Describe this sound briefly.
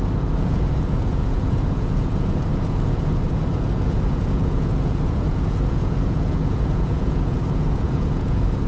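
Steady drone of a truck's engine and tyres at highway speed, heard from inside the cab: a constant low rumble with a faint hum on top and no changes.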